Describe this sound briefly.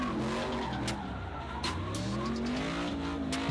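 A truck's V8 revving hard during a burnout.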